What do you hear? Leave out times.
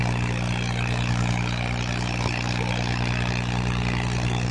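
Farmtrac 45 tractor's three-cylinder diesel engine running steadily under heavy load as it drags chained harrows through ploughed soil.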